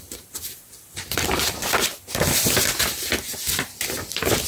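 Soft rustling and light ticks of paper being handled, starting about a second in: the printed cross-stitch chart and the cardboard thread card shifted under the hands.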